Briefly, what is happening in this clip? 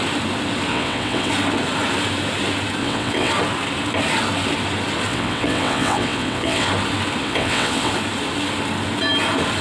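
Steel spatula stirring and scraping a thick semolina halwa around a metal kadai.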